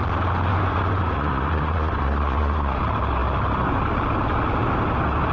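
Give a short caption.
Briggs & Stratton LO206 four-stroke single-cylinder kart engine running at racing speed, heard onboard close to the engine. Its pitch shifts up and down several times.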